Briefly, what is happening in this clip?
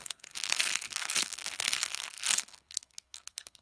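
Clear plastic packaging bag crinkling in several long bursts as a soft foam squishy toy is squeezed through it by hand.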